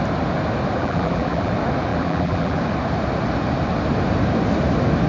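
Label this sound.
surf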